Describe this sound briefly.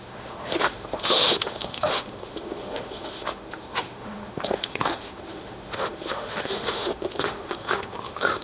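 Close-miked eating of saucy braised ribs: irregular wet bites, tearing of meat from the bone, and sticky chewing and lip smacks.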